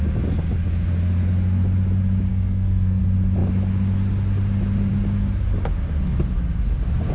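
Lexus IS200's stock 1G-FE inline-six running steadily, heard from inside the cabin as a low hum that shifts slightly about six seconds in.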